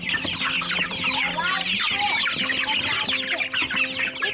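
Dozens of young chicks peeping at once in a brooder: a constant chorus of short, high, overlapping cheeps.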